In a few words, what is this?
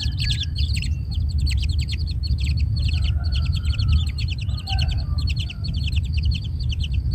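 nestling bird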